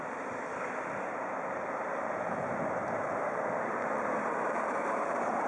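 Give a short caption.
Road traffic passing.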